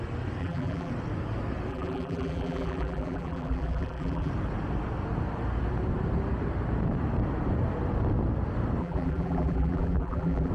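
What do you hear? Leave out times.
Road and wind noise of a car driving, a steady rush with a low rumble.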